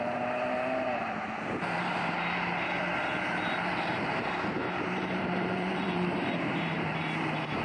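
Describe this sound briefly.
High-performance sports car engines accelerating and revving as the cars drive past, in several short clips cut together.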